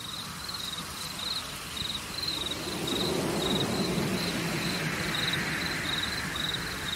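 Ambient intro soundtrack of cricket chirping, an even high chirp about three times a second over a soft hiss, with a gentle wash swelling through the middle. It cuts off abruptly at the end.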